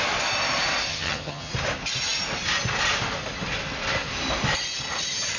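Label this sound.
freight train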